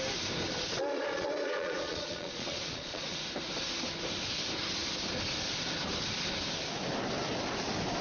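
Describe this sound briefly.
S.P.L.CO. #28 steam locomotive under way, heard from the cab: a steady loud hiss of steam mixed with running and rail noise.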